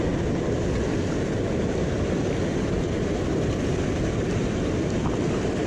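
Steady rush of fast river water running over rocks, an even noise that holds without a break.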